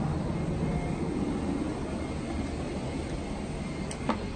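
Steady low hum of a parked Boeing 777-300's cabin ventilation, with a single sharp click about four seconds in.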